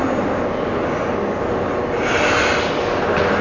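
A person's breath, drawn close to the microphone, about two seconds in and lasting about a second, over a steady low room rumble.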